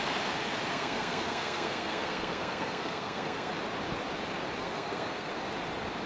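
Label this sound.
ocean waves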